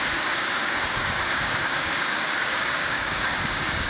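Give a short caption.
Light hailstorm: hail and rain falling steadily, an even hiss that does not let up.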